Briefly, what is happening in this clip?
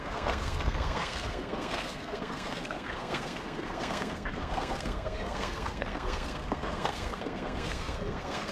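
Shallow sea water sloshing and splashing close to the microphone in a steady wash of noise with many small splashes, mixed with a low wind rumble on the microphone.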